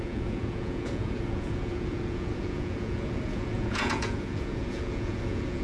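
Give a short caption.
A steady mechanical hum.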